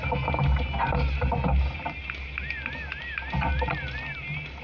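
Wind buffeting the microphone, with a few sharp slaps of hands striking a volleyball about a second in and again near the middle. A high, thin tone rises and falls about five times in quick succession.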